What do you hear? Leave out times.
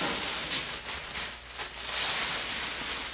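Clear plastic shrink-wrap crinkling and rustling loudly as it is pulled off a cast iron grill grate.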